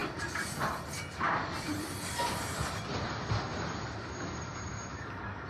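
Freight train of enclosed autorack cars rolling past, its steel wheels rumbling and clattering over the rail joints, with sharp clanks in the first second and a half, the loudest about one and a half seconds in. A thin, high, steady wheel squeal runs from about three seconds in to about five.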